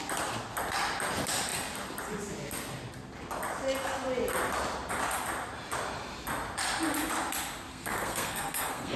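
Table tennis balls clicking off bats and tables in rallies, a quick irregular run of sharp ticks, with strokes from more than one table overlapping.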